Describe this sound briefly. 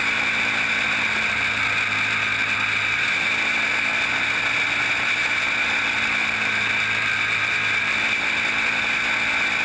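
Racing kart engine running hard at near-steady high revs.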